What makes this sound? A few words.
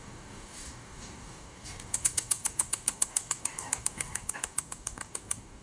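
puppy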